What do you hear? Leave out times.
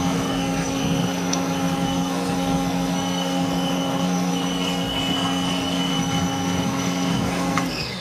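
Electric motor of drain-clearing equipment working a clogged sink drain line.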